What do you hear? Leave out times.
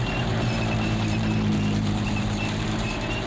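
A column of tanks with their engines running in a steady deep rumble.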